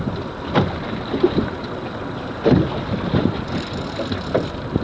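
Wind buffeting the microphone over water lapping against a small open boat's hull, with a few sharp slaps, the loudest about two and a half seconds in.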